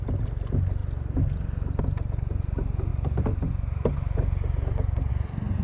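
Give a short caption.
Wind buffeting the microphone on open water, with scattered knocks from fishing gear against a kayak.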